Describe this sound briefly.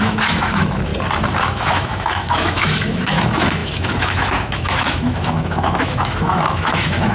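Scissors snipping through sheets of colour paper, many short sharp snips with the paper rustling and crinkling as it is turned.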